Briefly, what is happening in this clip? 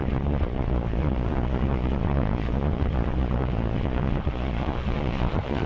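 Heavy, steady wind rushing over the microphone of a camera carried on a bicycle racing at speed.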